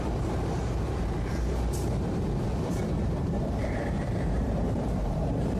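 Steady rumble of an MTR C-Train metro car under way, heard from inside the car, with a few light clicks.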